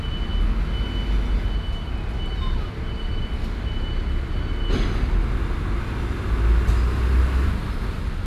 辛亥一號公園, Taipei City - in the Park
Traffic Sound, in the park
Taipei City, Taiwan, 3 July 2015, 19:46